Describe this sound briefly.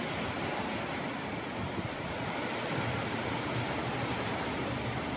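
Heavy rain falling, a steady hiss of downpour.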